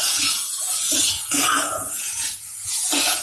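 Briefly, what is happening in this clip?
Steel spatula scraping and stirring chopped vegetables frying in a non-stick kadhai, in a run of short, uneven strokes.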